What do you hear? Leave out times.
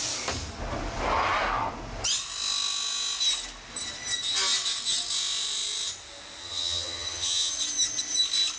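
CNC corner cleaning machine cutting the weld bead off a welded PVC window frame corner: high spindle whines that rise and fall in pitch as the cutters spin up, cut and wind down, with several short sharp clicks along the way.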